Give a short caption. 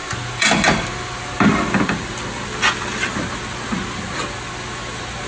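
A china plate knocking and clinking against a glass-ceramic cooktop as it is set down.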